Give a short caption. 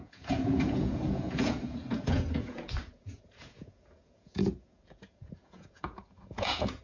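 Pots, pans and plates clattering in a loaded dishwasher rack as it is pushed in.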